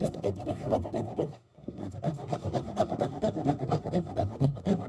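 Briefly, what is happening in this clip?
Rapid rasping back-and-forth strokes of a hand-held blade cutting into OSB board through a cut-out in plasterboard. The strokes stop briefly a few times.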